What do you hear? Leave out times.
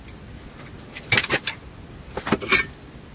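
Sharp metal clinks and taps as a spoon is worked against the steel pegs of a bending jig: a handful of separate knocks at uneven intervals.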